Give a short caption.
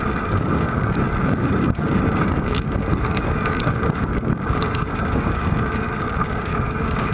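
A vehicle engine running steadily, with wind buffeting the microphone.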